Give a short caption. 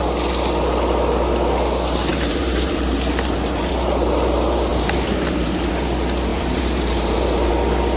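Fishing trawler's engine running steadily with a deep drone.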